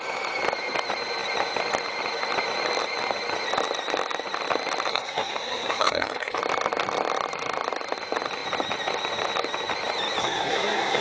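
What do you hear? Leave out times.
High whine of the Axial AX10 RC crawler's electric motor and gears, heard from on board as it plows snow. It cuts out briefly several times and rises in pitch each time the throttle picks up again.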